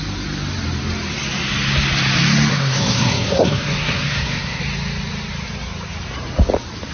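A car passing on the rain-wet street, its tyre hiss on the wet road swelling and fading over a few seconds, over steady rainfall. A sharp knock about halfway through and two more close together near the end.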